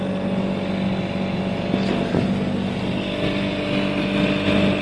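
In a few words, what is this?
boat engine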